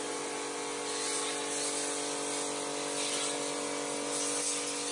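A loud, steady machine running: an electric motor's hum with several steady tones under a strong hiss.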